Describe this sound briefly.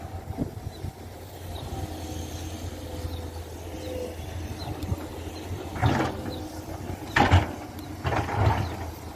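Tracked excavator's diesel engine running steadily with a low hum and a faint hydraulic whine.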